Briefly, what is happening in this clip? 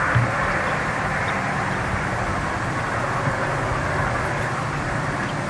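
Distant Union Pacific train with steam locomotive 844 and DDA40X diesel 6936, running away from the microphone: a steady low drone under a rushing noise.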